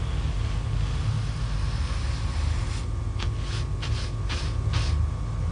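A steady low rumble with a faint hum, and five or six short scratchy swishes in the second half.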